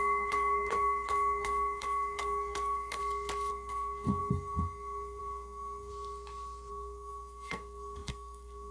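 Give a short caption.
A struck bell, singing-bowl-like, rings with several bright overtones and slowly fades away.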